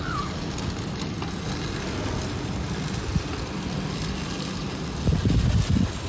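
Garbage truck, a CCC LET2 cab with a McNeilus ZR body, working a residential street some way off: its engine is running, with a high air-brake squeal and hiss from about one to three seconds in and a low, uneven rumble from about five seconds in.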